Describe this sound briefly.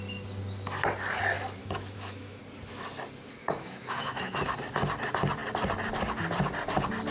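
Chef's knife cutting a cucumber on a bamboo cutting board.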